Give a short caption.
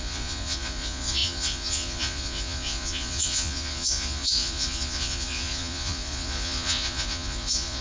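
Thin stream of tap water running into a kitchen sink, with many small irregular drips and splashes as a cat drinks from the stream.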